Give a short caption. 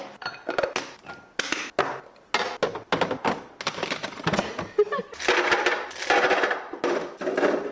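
Hard plastic containers and kitchen items clattering and clinking as they are handled and set down while a fridge is stocked, a rapid, continuous run of sharp knocks and clinks.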